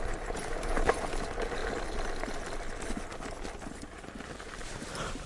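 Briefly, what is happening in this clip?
Electric off-road vehicle ridden over a rough dirt trail: a dense, rapid rattle of the frame and suspension over bumps.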